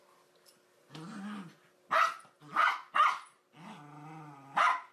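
Small dog growling at a Doberman it is wrestling with. The growling is broken by three loud, sharp barks in quick succession a little past two seconds in and one more bark near the end.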